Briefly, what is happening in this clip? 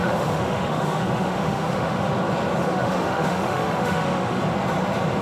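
Ship's engines running with the hull vibrating, a loud, steady drone.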